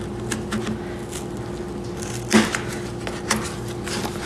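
Scissors working along a cardboard mailer box, faint scraping and small clicks of blade on cardboard, with one sharper snip or tap about two seconds in. A faint steady hum lies underneath.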